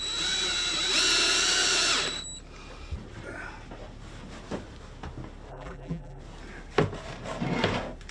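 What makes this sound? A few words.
power tool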